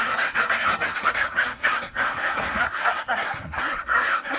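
A large flock of domestic ducks quacking over one another in a steady, continuous chorus.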